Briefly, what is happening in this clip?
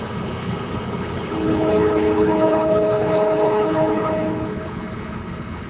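Train air horn sounding a chord in two long blasts.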